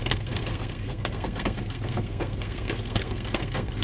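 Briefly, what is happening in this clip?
Rain pattering on a car, heard from inside the cabin: a dense, irregular scatter of sharp drop taps over a low, steady hum.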